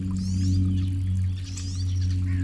Vinarje, Maribor - village ambience
a cock, his distant colleague, flowing water, a man is testing his chainsaw, then the sound of a plane fills the valley.
(SD702 AT BP4025)
Maribor, Slovenia, 31 May, 10:15